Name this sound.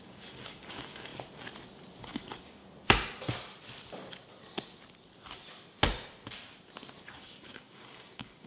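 dough slamming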